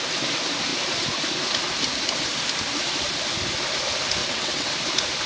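Steady rushing of a waterfall, an even hiss of falling water, with a few faint clicks.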